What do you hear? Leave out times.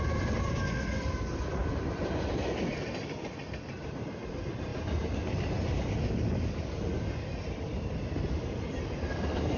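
A passing freight train.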